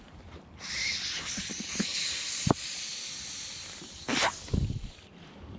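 Rustling and rubbing of a crushable soft-plastic goose decoy handled right against the microphone, with a few sharp clicks. A heavier knock and thump come about four and a half seconds in.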